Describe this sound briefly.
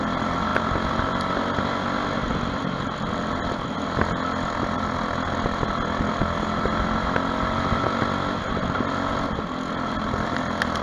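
Onboard sound of a Junior Gold 206 racing kart's Briggs & Stratton LO206 single-cylinder four-stroke engine running hard around a dirt oval, its pitch rising and falling gently through the turns, with occasional sharp clicks.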